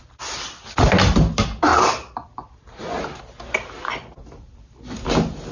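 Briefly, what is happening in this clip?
Handling sounds of a folding umbrella being worked open and held: scattered rustles, clicks and knocks.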